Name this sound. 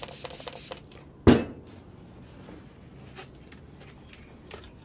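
spray bottle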